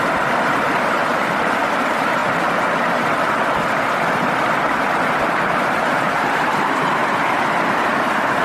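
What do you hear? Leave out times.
Steady rush of river water pouring over a low stone weir.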